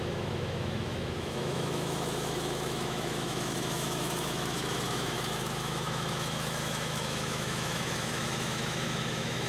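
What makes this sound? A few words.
lawn tractor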